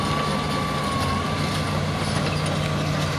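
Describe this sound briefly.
Fiat Kobelco EX355 crawler excavator working: its diesel engine runs at a steady note with a steady whine above it, while the bucket digs gravel, giving a few sharp knocks.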